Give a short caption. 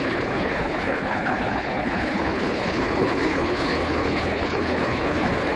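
Go-kart engines running continuously, their pitch rising and falling as the karts speed up and slow down around the track.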